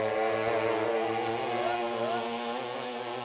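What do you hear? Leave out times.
Two small racing long-tail boat engines running flat out side by side, their pitches wavering up and down as the boats race, over a steady low hum.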